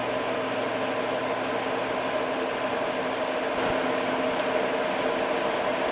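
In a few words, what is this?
noise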